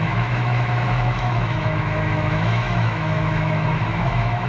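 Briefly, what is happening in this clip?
Mini jet boat's engine running steadily under way, its pitch wavering slightly up and down with the throttle.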